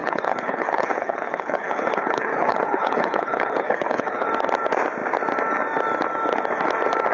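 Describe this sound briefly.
Many fireworks and firecrackers going off at once: a dense, unbroken crackle of overlapping bangs and pops.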